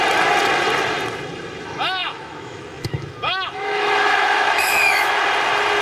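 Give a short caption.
Rugby stadium crowd noise.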